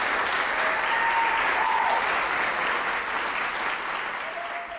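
Audience applauding, the clapping gradually dying away over the last few seconds.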